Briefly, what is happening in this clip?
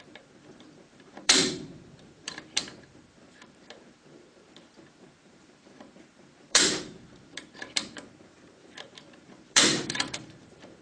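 Full-metal rubber band gun's trigger mechanism clicking as it is worked.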